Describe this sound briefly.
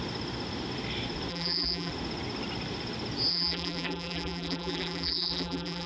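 Insects calling.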